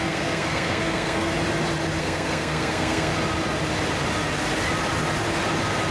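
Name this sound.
freight train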